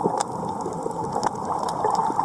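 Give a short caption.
Underwater sound on a coral reef, heard through a camera housing.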